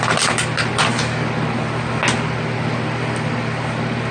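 A few short crinkles and clicks from handling the plastic film over a diamond painting canvas with a phone in hand, bunched in the first second, with one more about two seconds in. A faint steady hum lies underneath.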